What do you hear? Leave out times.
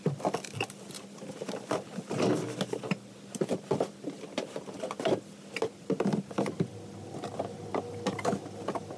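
Boxes being handled and pushed onto a shelf: scattered taps, knocks and scrapes.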